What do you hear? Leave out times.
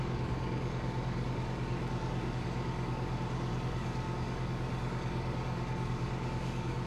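Sandblaster blasting a brake rotor.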